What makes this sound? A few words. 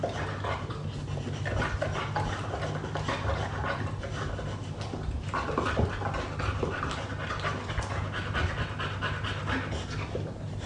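dog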